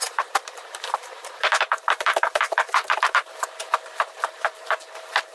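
Wet clear paint-protection film being pressed and squeegeed onto a car's side sill by gloved hands: a run of crisp clicks and crackles, thickest about two to three seconds in, then sparser.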